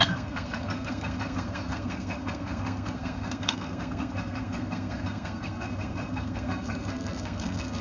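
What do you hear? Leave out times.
Stainless electric kettle heating water toward the boil, a steady hum and rumble. A few sharp clicks from scissors snipping open the noodle seasoning sachets.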